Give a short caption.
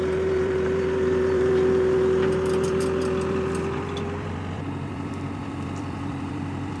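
Takeuchi TCR50 tracked dumper's engine running steadily while it tows a trailer.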